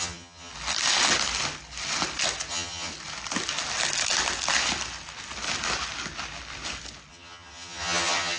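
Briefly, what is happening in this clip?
Plastic bubble wrap crinkling and rustling as it is cut with scissors and pulled open, with a few sharp clicks.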